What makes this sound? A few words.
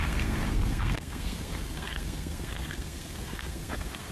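footsteps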